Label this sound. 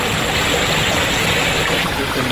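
river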